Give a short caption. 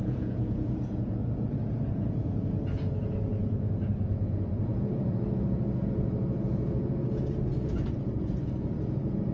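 Diesel engine of a 2008 Mercedes-Benz O530 Citaro Ü bus running steadily at idle with the bus standing still.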